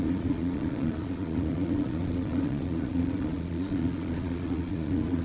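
Acer laptop's cooling fan running with a steady hum.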